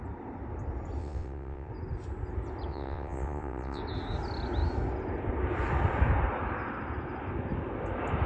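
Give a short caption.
Ryanair Boeing 737 MAX 8-200 jet airliner on landing approach, its CFM LEAP-1B turbofan engines making a rumble that swells steadily as it nears.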